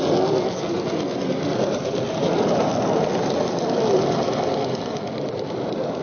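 Model narrow-gauge train running along its track: a small electric motor whirring and many fast ticks from the wheels on the rails.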